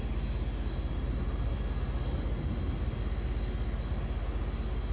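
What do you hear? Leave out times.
Forklift engine running steadily, heard from its cab.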